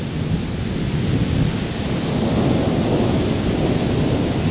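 Distant thunder rumbling, a low continuous roll that swells and fades through the middle.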